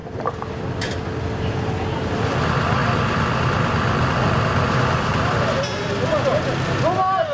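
Fire engine and its pump running, a loud steady mechanical noise, with a single knock about half a second in. Voices of the crew come in from about five and a half seconds in.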